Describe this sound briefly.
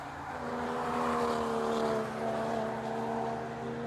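Several cars passing one after another while driven hard, engines revving with gear changes heard as sudden steps in pitch.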